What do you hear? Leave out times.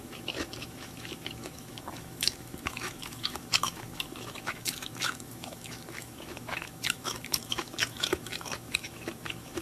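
Close-up eating: a person chewing and biting food, with many sharp mouth clicks throughout and a few louder ones.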